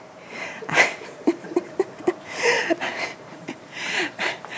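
A woman laughing: breathy laughter with a quick run of short 'ha's, about four a second, near the middle.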